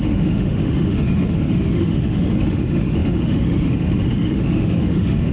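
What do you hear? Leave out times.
Steady low cabin noise inside an airliner in flight: the jet engines and the rush of air past the fuselage.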